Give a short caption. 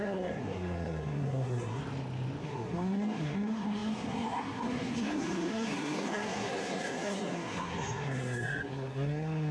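Datsun Z sports car running hard through an autocross course.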